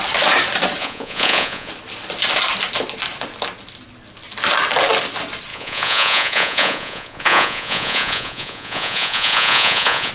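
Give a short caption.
Plastic stretch wrap and foam packing sheets being cut and pulled off a boxed machine, crinkling and rustling in irregular bursts.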